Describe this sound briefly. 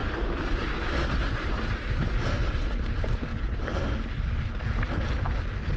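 Wind rushing over the microphone of a mountain bike's camera, with the steady rumble of the tyres on a rocky dirt trail and occasional sharp knocks as the bike hits rocks and bumps.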